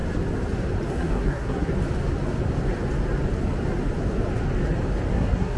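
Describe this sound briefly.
Steady ambient rumble of a large train-station concourse, with no distinct sounds standing out.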